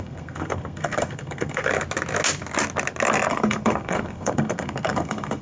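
Scissors working at plastic toy packaging: irregular clicks, crackles and rustling of the plastic, with one sharper snap about two seconds in.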